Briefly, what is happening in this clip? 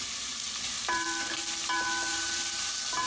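Chopped onion hitting hot vegetable oil and sizzling loudly.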